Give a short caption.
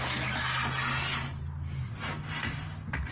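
A rigid solar panel set down on metal strut rails on a car's roof rack and slid into place: a series of knocks and clicks, with two longer scrapes of the panel frame dragging over the rails.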